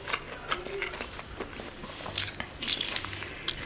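Close-miked mouth sounds of chewing crispy, sauce-glazed boneless fried chicken: a run of short crunches and wet, sticky clicks, densest about two and a half to three seconds in.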